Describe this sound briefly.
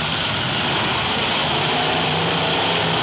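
Engines of several demolition-derby pickup trucks running and revving at once, loud and continuous.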